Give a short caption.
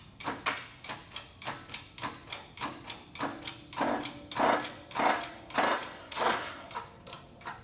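Sharp metal-on-metal knocks at a hydraulic shop press.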